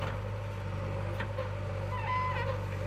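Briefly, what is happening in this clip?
JCB 3DX backhoe loader's diesel engine running steadily while the backhoe arm digs soil, with a few sharp knocks from the bucket and arm.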